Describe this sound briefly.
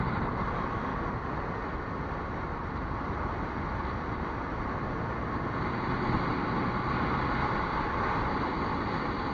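Motor vehicle on the move.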